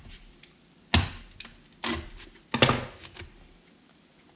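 Plastic motor oil jug being opened and handled on a workbench: a few sharp plastic knocks and taps, the loudest about a second in and again near three seconds in.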